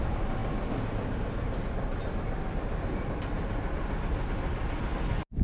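Steady engine and road rumble heard inside a moving highway bus, cut off abruptly near the end.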